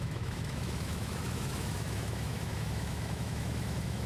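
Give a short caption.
Twin Pratt & Whitney R-2800 radial engines of a Grumman F7F Tigercat running at idle with a steady low rumble as the aircraft taxis.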